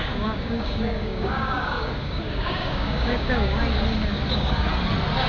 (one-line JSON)
{"title": "白沙尾觀光港, Hsiao Liouciou Island - Old people are selling seafood", "date": "2014-11-02 09:53:00", "description": "Visitor Center, Old people are selling seafood", "latitude": "22.35", "longitude": "120.38", "altitude": "10", "timezone": "Asia/Taipei"}